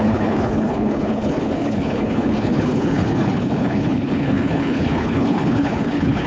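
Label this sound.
train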